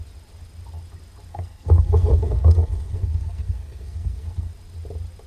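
Knocking and low rumbling from a fishing kayak's hull and seat as the angler shifts his weight, carried to a camera mounted on the kayak. The loudest stretch begins a little over one and a half seconds in and eases off.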